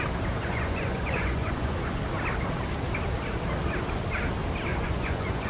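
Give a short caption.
Greater white-fronted geese calling.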